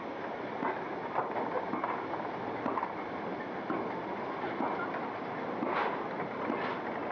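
Goods train of GWR wooden vans and open wagons rolling past, a steady rumble with the wheels clicking over the rail joints every half second to a second.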